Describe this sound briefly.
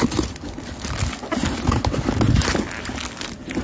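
Cardboard shipping box being cut open with scissors and torn by hand: irregular snips, tearing and crumpling of the cardboard.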